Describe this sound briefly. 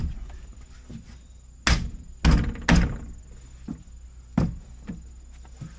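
Plastic interior door trim panel of a Jeep Wrangler TJ being knocked and pressed onto the door: an irregular run of sharp thumps.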